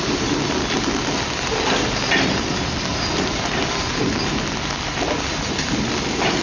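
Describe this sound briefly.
Freight cars, a boxcar and a lumber centerbeam car, rolling slowly along the track with a steady low rumble from the wheels, broken by a few sharp clicks and clanks.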